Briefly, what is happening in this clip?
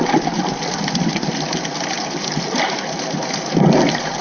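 Muffled underwater water noise heard through an underwater camera.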